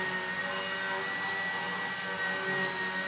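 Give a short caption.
Electric drive of a G-scale LGB model aerial gondola running, a steady whir with a constant high tone and a lower hum that swells and fades as the cabins travel along the cable.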